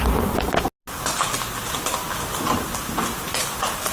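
A wooden spatula clacks against a stainless steel pan a few times in the first second. Then ground pork fries in oil in the pan with a faint sizzle and scattered small crackling pops.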